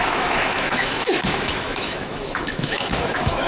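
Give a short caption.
Table tennis rally.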